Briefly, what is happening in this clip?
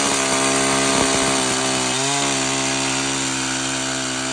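ZimAni 365 two-stroke chainsaw fitted with a full-chisel chain.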